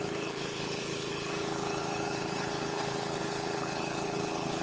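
Small petrol engine of an irrigation water pump running steadily at a constant speed, heard close up.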